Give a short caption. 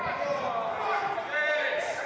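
Thuds of a child's kicks and punches landing on a padded kick shield, over the chatter of many children's voices in a large hall.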